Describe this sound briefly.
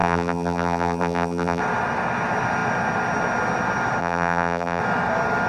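M1A1 Abrams tank's gas turbine engine running steadily, a dense rushing noise with a thin high whine on top.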